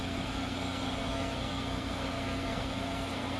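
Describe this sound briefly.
Soldering fume exhaust fan running steadily, a constant hum with several steady tones.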